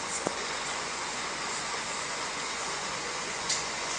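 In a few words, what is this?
outdoor ambience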